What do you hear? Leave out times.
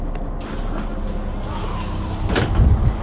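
Solaris Urbino 12 III city bus with a ZF automatic gearbox running at low speed: a steady engine rumble.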